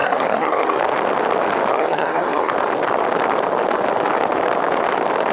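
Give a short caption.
Steady rush of wind and wet-road tyre noise from a car driving at a constant speed, picked up by a camera mounted outside on the car.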